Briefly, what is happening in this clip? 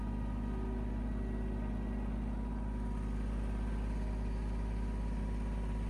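Mahindra 1626 compact tractor's three-cylinder diesel engine running at idle.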